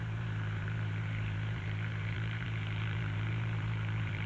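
Ford tractor engine running at a steady speed, an even drone with no change in pitch.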